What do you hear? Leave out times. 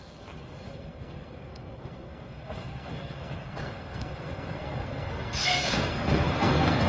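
ChME3 shunting diesel locomotive passing close by: its engine running and wheels rolling and squealing on the rails.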